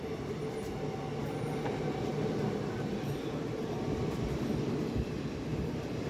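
Passenger coaches of an Indian Railways express train rolling past: a steady rumble of wheels on the rails.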